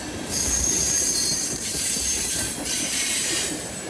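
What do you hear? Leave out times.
Freight train cars rolling past close by: a steady heavy rumble and clatter of wheels on rail.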